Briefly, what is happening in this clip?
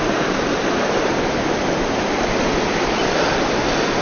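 Surf washing against the rocks of a stone jetty: a steady, even rush of waves.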